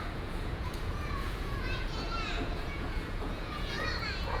in the park, Dog sound, Childrens play area, traffic sound, Construction sound, Binaural recordings, Sony PCM D100+ Soundman OKM II
27 September 2017, 17:18